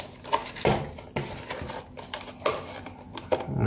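Handling of clear plastic clamshell packaging as a cardboard box is lifted out of it: a handful of sharp plastic and card clicks and taps, irregularly spaced, over quiet room tone.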